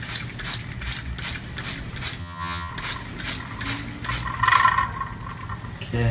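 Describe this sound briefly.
Hand spray bottle misting a cockatoo.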